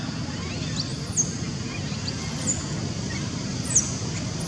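A bird's short, high-pitched chirps, each falling sharply in pitch, four times about a second or so apart, over a steady low outdoor rumble.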